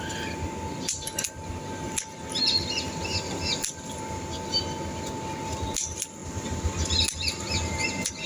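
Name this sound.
scissors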